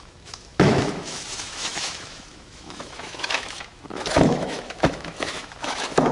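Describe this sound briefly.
A cardboard shipping box being unpacked by hand: flaps scraping, foam packing peanuts rustling and bubble wrap crinkling, in irregular rustles and sharp crackles.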